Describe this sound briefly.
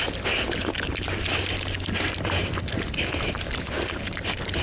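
Twelve-week-old pigs eating vegetable scraps: irregular crunching and chewing with frequent sharp clicks as they bite and root through stalks and bread.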